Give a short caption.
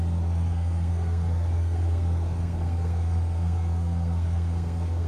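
Piston engine and propeller of a single-engine light aircraft droning steadily, heard from inside the cabin in flight.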